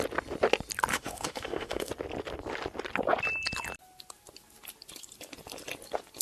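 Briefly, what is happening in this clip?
Close-miked mukbang eating sounds: wet chewing and smacking of sauced noodles and sausage, full of crisp clicks.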